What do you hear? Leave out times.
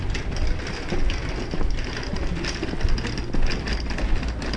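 Small plastic wheels of a shopping trolley rattling over cobblestones.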